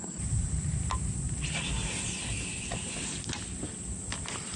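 Baitcasting reel being worked during a flip: faint mechanical whirring and a few sharp clicks, the loudest about three seconds in, over a low rumble.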